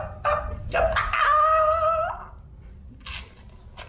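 A man's high-pitched, drawn-out vocal exclamation lasting about a second, starting about a second in, his reaction of delight on tasting the food in his mouth. A short breathy hiss follows near the end.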